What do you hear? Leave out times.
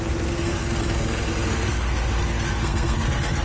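Ducati 749R's L-twin engine breathing through a Termignoni full exhaust, running at low revs with a steady deep beat.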